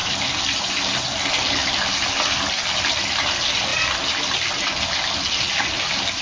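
Chicken and vegetable skewers deep-frying in hot oil in an iron wok: a steady sizzle with fine crackling.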